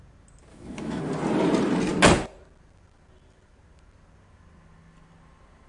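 Sliding door of a simulated CNC lathe shutting: a rush of sliding noise that swells for about a second and a half, then ends in one sharp clack.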